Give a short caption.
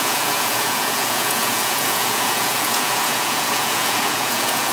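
Food frying in a nonstick frying pan, stirred with a wooden spatula: Spam, onion, kimchi and rice sizzling.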